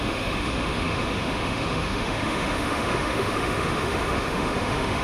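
Steady fizzing hiss of electrolyte gassing in the open cells of a Chloride Exide NS70 lead-acid car battery as it is charged hard at 90 amps from a MIG welder, boiling the cells in an attempt to restore the battery.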